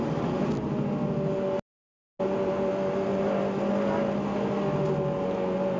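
Car engine running at a steady speed with road and wind noise, heard from inside the cabin. The sound cuts out completely for about half a second a little before two seconds in.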